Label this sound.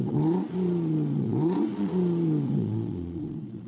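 car exhaust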